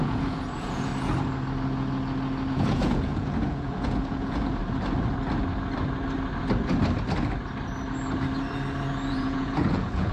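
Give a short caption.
Lodal EVO garbage truck running, with a low hum from the packer hydraulics that cuts in and out, and clanks and bangs as wheeled carts are tipped into the side hopper.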